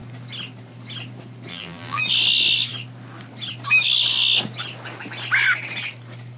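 A series of short recorded bird calls and squawks, played one after another from plush toy birds' built-in sound boxes as they are squeezed; two longer buzzy calls come about two and four seconds in.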